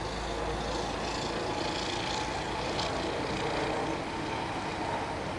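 Chevrolet Avalanche's 5.3 L V8 idling, a steady low rumble.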